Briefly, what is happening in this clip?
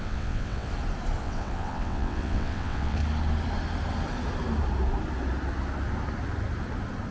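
Cars passing on a road over a steady traffic hum.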